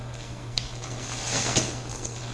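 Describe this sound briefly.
Close-up eating sounds: king crab meat being picked from the shell by hand and chewed.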